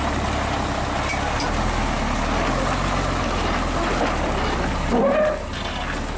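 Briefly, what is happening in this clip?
Hino 500 FM320TI truck's diesel engine running close by as it pulls a trailer loaded with an excavator.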